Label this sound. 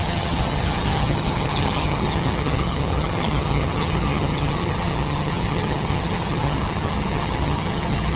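train horn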